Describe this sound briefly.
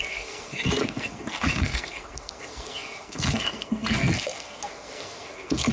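Rowboat being rowed with a steady stroke rhythm.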